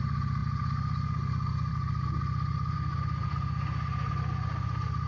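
Motorcycle engine running at a steady pitch, heard faintly as a low hum with a thin, steady high whine above it.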